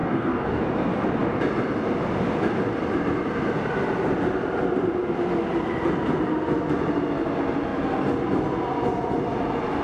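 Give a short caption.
Seoul Subway Line 5 train pulling into a station, its motor whine sliding down in pitch as it slows.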